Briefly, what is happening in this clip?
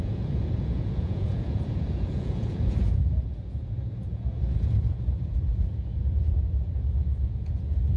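Airliner cabin noise during the landing rollout: a loud, steady low rumble from the runway and engines.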